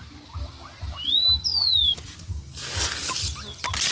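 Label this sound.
corn husks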